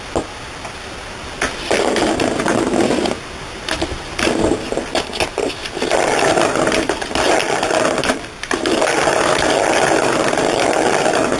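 Cat scratching and pawing at a corrugated cardboard scratch pad set in a plastic ball-track toy. A few light clicks come first, then four raspy bursts of one to two seconds each.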